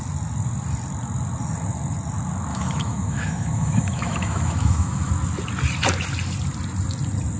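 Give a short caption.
Water swishing and splashing as a landing net is worked inside a submerged plastic drum.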